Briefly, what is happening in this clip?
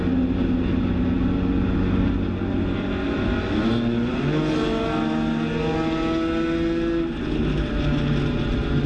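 Race car engine heard from inside the cockpit, running hard at high revs.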